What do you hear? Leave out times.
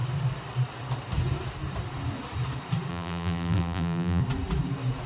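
Alishan Forest Railway narrow-gauge train running, heard from a carriage window: a steady rumble of wheels on the rails with a few sharp clicks.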